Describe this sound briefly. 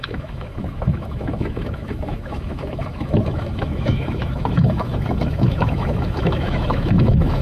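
Water lapping against a boat's hull, a steady low wash broken by scattered short knocks and thumps.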